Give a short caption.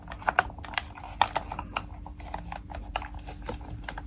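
Small screwdriver clicking and scraping in the heads of tiny screws as they are driven into a model car's door sill, with light handling of the part: many faint, irregular clicks.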